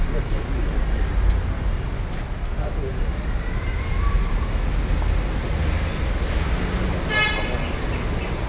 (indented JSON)
{
  "title": "Sec., Donghua St., Beitou Dist., Taipei City - Traffic noise",
  "date": "2012-11-03 10:14:00",
  "latitude": "25.11",
  "longitude": "121.52",
  "altitude": "10",
  "timezone": "Asia/Taipei"
}